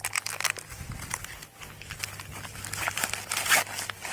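Fabric stuff sacks rustling and crinkling as hands handle them, in quick irregular crackles, loudest a little before the end.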